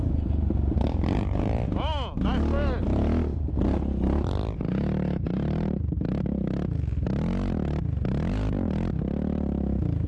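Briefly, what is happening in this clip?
Yamaha Raptor 700R sport quad's single-cylinder engine under way, revving up and down with the throttle, its pitch swinging repeatedly. Knocks and wind buffets on the mounted camera break in throughout.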